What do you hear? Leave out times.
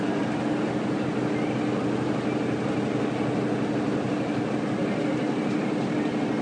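Samsung front-loading washing machine running with its drum spinning, giving a steady motor hum with no knocking or change in pitch.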